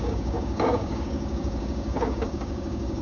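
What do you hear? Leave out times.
A steady engine-like hum at idle.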